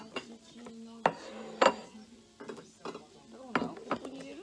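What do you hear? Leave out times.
Ice cubes clinking and glassware knocking as a tall glass of whisky and pineapple juice on ice is mixed and stirred: a series of sharp clinks at uneven intervals. A low steady hum runs underneath.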